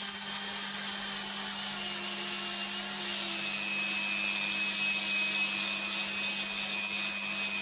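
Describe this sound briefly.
Electric power file (finger belt sander) running, its motor whine dipping and rising in pitch as the narrow sanding belt is pressed into foam board to cut a recess, with bursts of sanding hiss.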